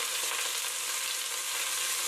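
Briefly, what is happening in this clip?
Diced chicken breast searing in hot oil, a steady sizzle with a few faint ticks; the chicken is still giving off its water into the pan.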